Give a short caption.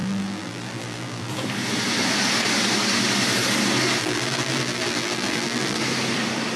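Steady running rumble of a night train heard inside a sleeper carriage, with a low hum throughout.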